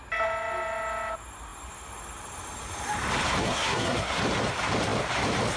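A steady horn-like warning tone sounds for about a second near the start. From about two and a half seconds in, a train passes close by: loud, rhythmic clattering of its wheels over the rails, about three to four beats a second, easing off just before the end.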